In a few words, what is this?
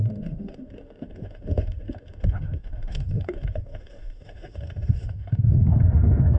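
scuba bubbles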